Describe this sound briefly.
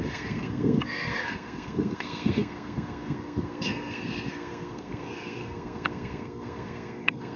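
Footsteps and handling knocks from a handheld camera being carried while walking.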